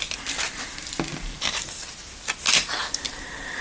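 Tarot cards being shuffled and handled, giving a few faint soft clicks and rustles, with one sharper card snap near the three-quarter mark as a card is drawn.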